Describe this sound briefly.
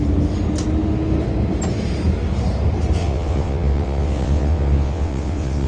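MTR M-Train cabin noise.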